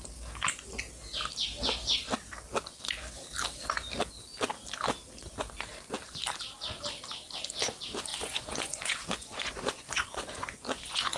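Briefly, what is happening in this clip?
Close-miked sounds of a person eating rice and curry by hand: chewing and biting mouthfuls, many short irregular wet clicks, with fingers working rice on a steel plate.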